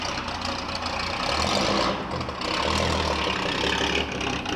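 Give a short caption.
Straight-piped 1930s pre-war roadster engine running.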